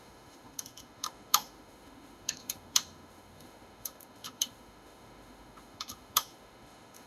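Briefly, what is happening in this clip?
Scattered sharp clicks and light metallic taps, about a dozen at irregular intervals, from hand tools and metal parts being handled while bolts are snugged on the handlebar.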